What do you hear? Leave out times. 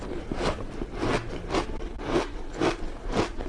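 Close-miked chewing of a mouthful of crushed ice.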